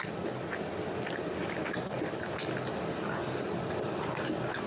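A person chewing a mouthful of food, with many small wet clicks and crunches from the mouth.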